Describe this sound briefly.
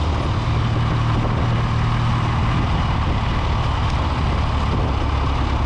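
Triumph T140's 750 cc parallel-twin engine running on the move with wind noise.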